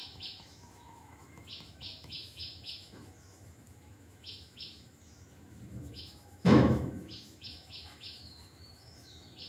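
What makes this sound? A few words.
bird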